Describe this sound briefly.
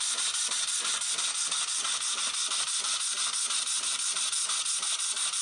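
Small home-built steam engine running fast, its rapid exhaust puffs blurring into a steady hissing buzz.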